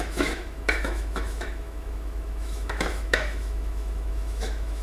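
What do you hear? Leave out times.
Pastry brush rubbing butter around the inside of a metal pot, with irregular scrapes and light knocks as the pot is turned in the hand.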